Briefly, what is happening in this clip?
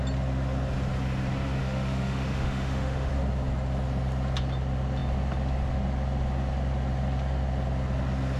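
A 6,000-pound diesel mini excavator runs steadily at working throttle while digging, its engine a constant low drone. A few faint clicks come through over the engine.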